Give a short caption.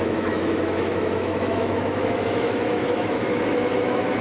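New Flyer C40LF CNG bus in motion, heard from on board: its Detroit Diesel Series 50G natural-gas engine and Allison B400R transmission running, with a steady drone and a whine that slowly rises in pitch.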